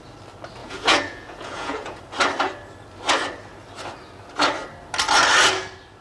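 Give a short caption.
Metal scaffolding being shifted by hand on paving stones: about six short scrapes and knocks.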